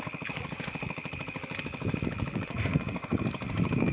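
A small engine running steadily, with a fast even beat. From about halfway through, water splashes and sloshes loudly in irregular surges as the net is hauled through the pond.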